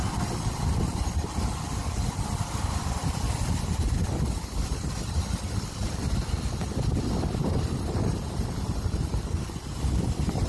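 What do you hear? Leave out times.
Gusty wind buffeting the microphone: an uneven low rumble that rises and falls, with a steady hiss above it.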